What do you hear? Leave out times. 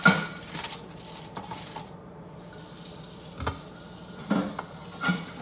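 Plastic spatula scraping and lifting taquitos off a foil-lined baking sheet.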